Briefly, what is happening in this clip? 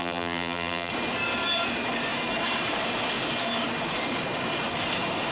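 A freight train's cars rolling past steadily, with the clatter of wheels over the rails and a faint squeal of wheels against the rail.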